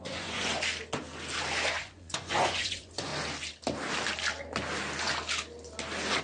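Rubber floor squeegee dragged in repeated strokes across a soaked rug, wet swishing as it squeezes the water out, about one stroke a second.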